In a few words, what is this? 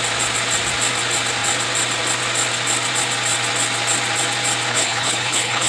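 lathe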